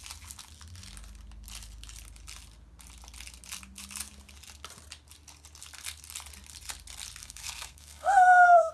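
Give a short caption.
Plastic toy wrapping crinkling and tearing as it is unwrapped by hand and cut open with scissors, in a steady run of small crackles.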